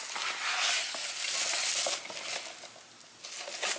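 Cardboard and wrapping rustling and sliding as a small gift box is opened and its contents pulled out, busiest over the first two seconds, with a light knock near the end.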